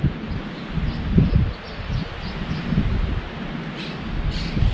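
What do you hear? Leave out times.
Wind buffeting an action camera's microphone in irregular gusts.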